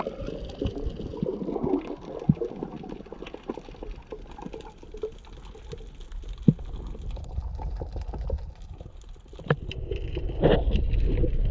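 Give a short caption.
Underwater sound through an action camera's waterproof housing: muffled water movement and gurgling, with scattered sharp clicks.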